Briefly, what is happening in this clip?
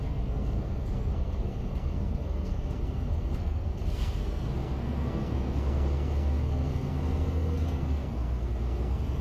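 Scania bus engine being worked hard under load, heard inside the cabin from the rear seats.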